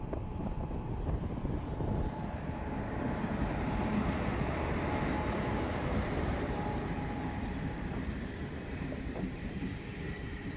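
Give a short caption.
Moroccan ONCF electric locomotive E-1261 hauling a passenger train past at speed.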